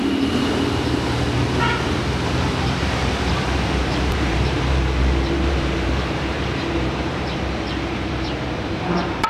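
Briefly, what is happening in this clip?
Steady low rumble of road traffic running nearby.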